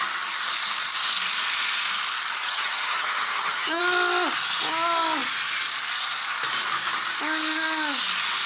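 Small electric motor and gears of a toy bullet train running with a steady buzzing whir on its plastic roller-coaster track. A child's short vocal sounds break in a few times.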